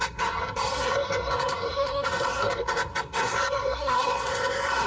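Indonesian telolet bus horn playing a tune: several horn notes sound together and change pitch in steps every half second or so, over a low rumble.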